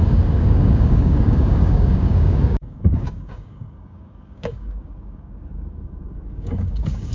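Inside a BMW 225e Active Tourer at highway speed, loud steady road and wind noise stops abruptly about two and a half seconds in. A quiet stationary cabin follows, with a few sharp clicks. Near the end the car pulls away at full throttle, and the noise builds again with a rising drivetrain whine.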